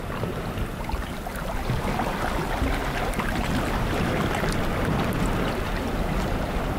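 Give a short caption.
Water and wind noise fading in from silence, with a few dull knocks.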